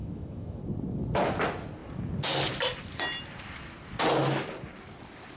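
Semi-automatic 6.5 Grendel AR-style rifle firing a few shots, a second or two apart, with a short metallic ring, like ejected brass, between them.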